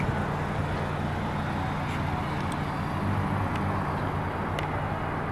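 A motor vehicle's engine idling, a steady, even low hum. A brief knock comes just after the start.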